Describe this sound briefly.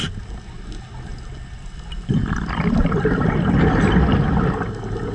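A diver breathing underwater through a regulator. A hissing inhale alternates with a bubbling, rumbling exhale.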